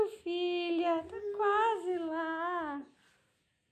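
A small child's high-pitched voice in long, drawn-out sung vowels, stopping about three seconds in.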